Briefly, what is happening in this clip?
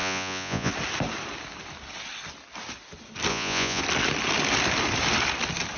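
Plastic bubble-wrap packing and crumpled packing paper rustling and crinkling as they are handled in a cardboard box.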